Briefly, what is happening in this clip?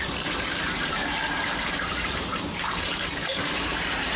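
Water running steadily from a handheld shower and splashing over a dog standing in a plastic bath tub.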